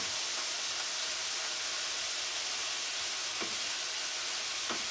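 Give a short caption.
Chicken pieces sizzling as they fry in hot oil in a pan, stirred with a utensil that clicks and scrapes against the pan now and then.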